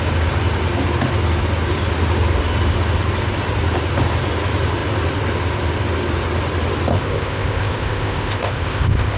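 Steady low mechanical hum of room machinery, with a few light clicks and taps as wires and a screwdriver are worked into the panel's terminal blocks.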